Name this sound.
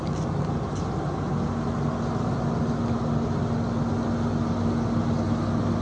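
ship engine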